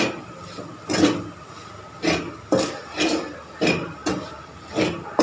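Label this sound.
spatula on pan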